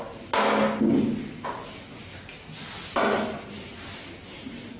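Handheld eraser wiping across a whiteboard: two loud strokes, each starting sharply and fading quickly, about half a second and three seconds in, with lighter rubbing between.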